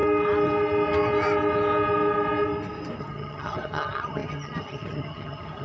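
Train horn sounding one long, steady blast of about three seconds, several pitches together, over the rumble of the coaches running on the track. After the horn stops, the running noise goes on.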